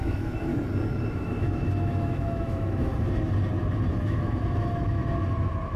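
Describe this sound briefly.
JR East E531 series electric train running, heard inside the car: a steady rumble of wheels on rail with several whining tones from the traction motors and inverter sliding slowly down in pitch as the train slows.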